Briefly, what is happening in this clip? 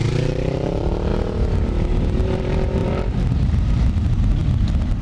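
Many motorcycle engines running together in a steady rumble.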